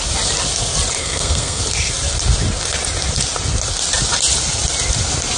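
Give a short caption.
Meat sizzling over charcoal on a disposable foil-tray grill while metal tongs turn the pieces, with scattered sharp clicks of the tongs against the wire rack. A low rumble runs underneath.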